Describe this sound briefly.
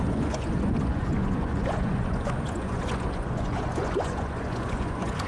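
Wind buffeting the microphone as a steady low rumble, with choppy river water lapping at a concrete embankment.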